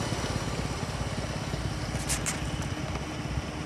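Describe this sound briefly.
Dodge Durango's 3.6-litre Pentastar V6 idling steadily with the hood open.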